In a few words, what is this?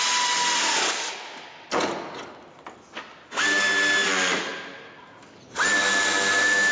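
power drill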